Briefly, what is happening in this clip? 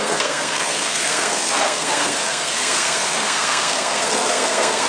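Hand shower spraying a steady stream of water onto the plastic base of an HP DeskJet 2130 printer lying in a bathtub: an even hiss of running water, with a few small clicks.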